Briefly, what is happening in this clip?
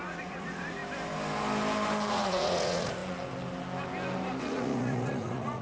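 Drag-race cars accelerating hard down the strip.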